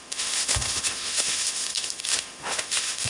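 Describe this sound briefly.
Plastic bubble wrap crinkling and rustling as it is worked at and pulled open by hand, with a few sharp snaps.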